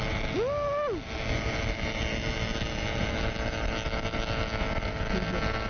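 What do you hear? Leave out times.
Yamaha RX-King two-stroke motorcycle engines with 'packing power' aftermarket exhausts running steadily at cruising speed, heard from the rider's seat.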